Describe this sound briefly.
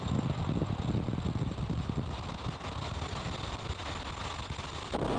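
Steady rushing air and rumble from the Falcon 9 first-stage booster's onboard camera as it falls back through the atmosphere during its descent.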